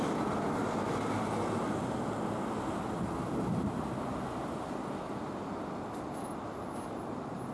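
Road traffic passing on a multi-lane road: a steady rumble of vehicles and tyres, loudest at the start and fading slowly away.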